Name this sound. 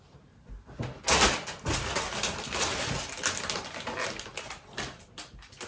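rustling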